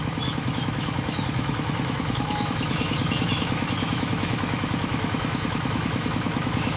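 Single-cylinder diesel engine of a two-wheel hand tractor running steadily with an even, rapid low pulse as it plows a flooded rice field.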